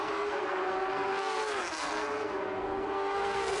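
Two drag-racing motorcycles at full throttle down the strip after the launch, a steady high engine note that dips briefly a little before halfway and falls in pitch near the end.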